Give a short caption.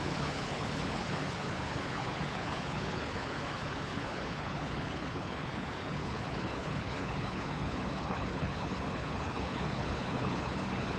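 Multiple-unit passenger train approaching along the platform track, with a steady hum and running noise.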